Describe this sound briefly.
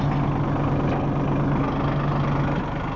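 Massey Ferguson 1740E compact tractor's 1.5 L Shibaura diesel engine running steadily as the tractor drives.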